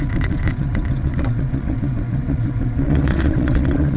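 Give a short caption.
3D printer running, a steady low rumble with short pitched whines from its stepper motors that change pitch as the head moves.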